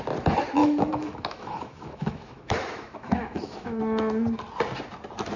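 A shipping package being torn open and unpacked by hand: paper packing crinkling and rustling, with sharp tearing sounds and small knocks.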